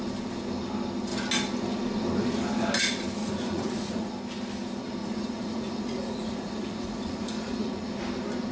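Handling noise from a plastic pole-rig winder as fishing line is worked off and on it: two sharp little clicks about a second and a half apart, the second the louder, over a steady low hum.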